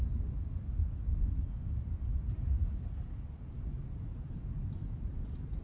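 Outdoor ambience dominated by a loud, low rumble that swells and falls irregularly, with a faint steady high hiss above it.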